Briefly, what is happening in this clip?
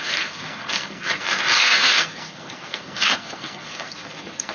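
Hook-and-loop (Velcro) straps of an EasyBoot Glove Back Country hoof boot being ripped open on a horse's front hoof.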